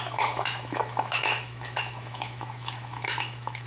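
A metal spoon stirring in a glass mason jar, clinking irregularly against the glass as almond milk is mixed into the oats and protein powder. The clinks come several a second at first and thin out past the middle.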